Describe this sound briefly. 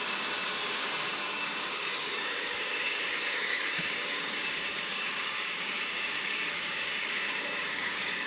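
Electric chopper motor whirring steadily as it grinds prickly pear cactus into a creamy paste.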